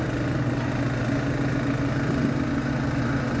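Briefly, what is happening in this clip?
Steady low drone of a passing cargo ship's engine.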